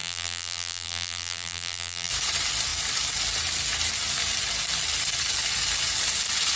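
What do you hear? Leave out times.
Shrimp sizzling steadily as they fry in oil in a nonstick frying pan, with a low steady rumble underneath.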